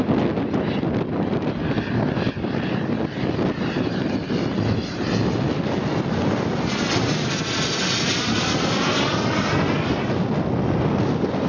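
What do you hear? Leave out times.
Skymaster A-10 radio-controlled model jet flying overhead, its engine noise steady.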